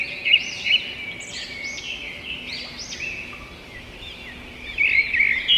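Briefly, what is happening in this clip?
Birds calling over a steady outdoor background noise.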